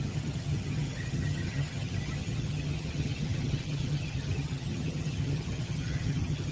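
Steady low rumble of outdoor background noise, with a few faint short high chirps now and then.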